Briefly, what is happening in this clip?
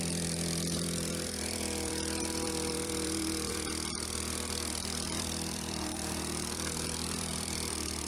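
Briggs & Stratton Quantum single-cylinder side-valve lawnmower engine running steadily at full throttle.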